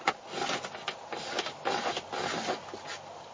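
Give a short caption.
Hands tucking a wire into the edge of a car's headliner and plastic trim.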